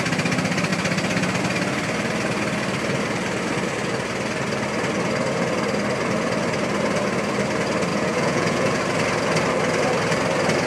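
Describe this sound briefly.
1920 Ford Model T's four-cylinder flathead engine running steadily, just after starting.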